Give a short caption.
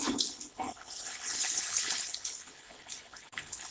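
Spinach vadas deep-frying in hot oil.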